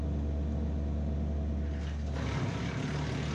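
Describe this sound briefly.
BECO wood chipper driven off a Kubota B2601 compact tractor, running with a steady hum.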